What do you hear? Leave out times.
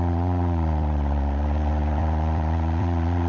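2021 Mazda 3 Turbo's 2.5-litre turbocharged four-cylinder, heard through a CorkSport cat-back exhaust with a Vibrant resonator, driving under load.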